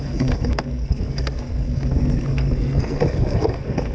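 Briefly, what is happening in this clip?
Steady rumble of wind and trail vibration on the microphone of a camera riding along a mountain-bike trail, with scattered sharp clicks and rattles from the bike over the rough ground.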